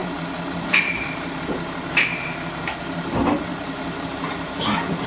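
A few sharp metallic clinks, each with a short ring, as hand tools strike the aluminium housing and parts of a truck gearbox's shift module while it is being fitted. A steady low hum runs underneath.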